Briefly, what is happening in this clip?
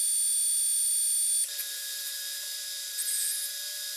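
Metal lathe cutting a brass workpiece.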